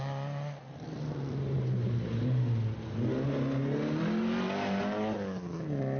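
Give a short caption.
Rally car engines driven hard on gravel, one car after another, revving up and dropping back again and again as they change gear and pass by.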